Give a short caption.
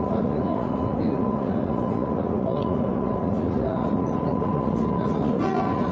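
Door warning beeps of a Sarmiento line electric commuter train standing at a station.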